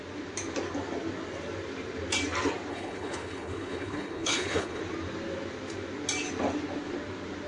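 A metal spoon stirring marinated chicken pieces in a metal kadai, clinking against the pan about four times.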